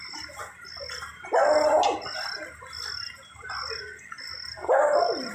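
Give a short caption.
A dog barking.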